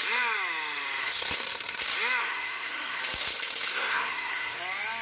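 Impact wrench on the oil-pump bolts of an automatic transmission: its motor whines up and down in pitch three times, with two short loud bursts of hammering and hiss in between. The mechanic says the tool has started to malfunction again.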